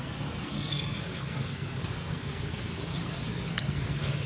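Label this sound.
engine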